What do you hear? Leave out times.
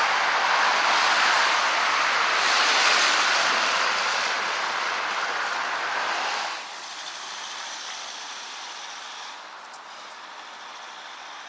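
Road traffic on a multi-lane road: tyre and engine noise of passing cars and trucks, swelling and fading as vehicles go by.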